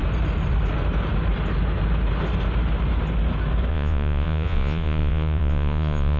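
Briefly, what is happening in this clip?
Eicher Pro 2095 CNG truck running in slow traffic, heard from inside the cab: a loud, steady engine and road noise with a strong low end.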